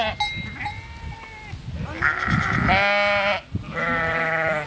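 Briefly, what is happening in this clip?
Sheep in a flock bleating, four calls one after another.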